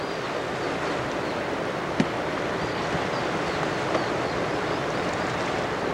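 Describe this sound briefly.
Steady rushing noise of sea water and wind.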